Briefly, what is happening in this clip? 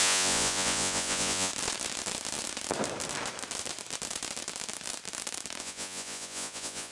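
Firework fountain (a GBV Weco Red Star 5) spraying sparks: a loud, dense hissing with crackle and a few louder surges.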